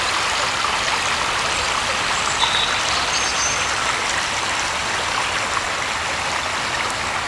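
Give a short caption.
Small shallow river running steadily: a continuous rushing babble of flowing water.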